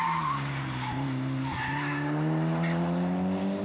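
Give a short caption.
Rally cars driven hard one after another through a tyre chicane. Their engines rev up and down as they brake, shift and accelerate, and their tyres squeal on the tarmac.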